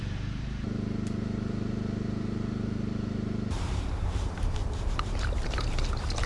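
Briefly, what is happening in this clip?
A motor running steadily with a low hum.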